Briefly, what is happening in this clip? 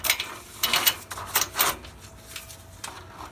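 Braided stainless steel oil line and gloved hands rubbing and scraping against engine-bay parts as the line is fed through, in irregular short rustling scrapes.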